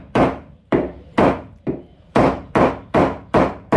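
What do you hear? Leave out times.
A mallet knocking a glued plywood lamination down into a laminated plywood frame.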